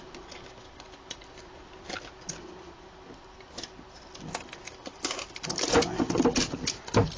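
Handling noise from hands working a flat ribbon cable and LCD screen into a resin printer's plastic chassis: scattered light clicks and rustles, busiest from about four and a half to six and a half seconds in, over a faint steady hum.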